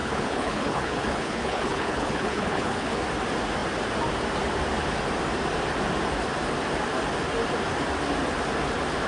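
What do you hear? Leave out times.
Heavy rain falling steadily, a dense even hiss.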